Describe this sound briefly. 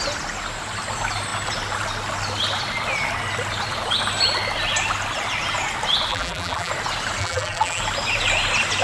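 Spring woodland bird chorus: many birds singing and calling throughout, over a steady faint hiss.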